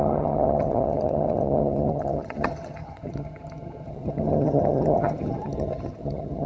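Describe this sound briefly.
Mountain bike descending a gravel forest trail: a loud, steady rush of wind on the action camera's microphone and tyre noise, with scattered clicks and rattles from the bike.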